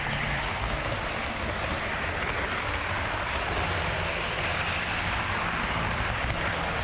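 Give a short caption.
HO-scale model train running along KATO Unitrack, heard from a camera riding on the train.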